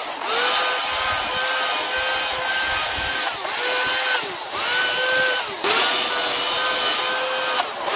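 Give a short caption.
Corded electric chainsaw running and cutting into pine.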